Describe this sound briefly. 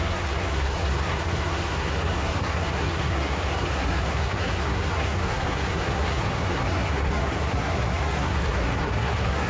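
Loud diesel motorboat engine running steadily as the boat moves, a deep low drone under a broad rushing hiss.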